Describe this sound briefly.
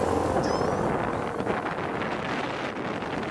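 Wind rushing over the microphone of a moving motorbike, a steady noisy roar.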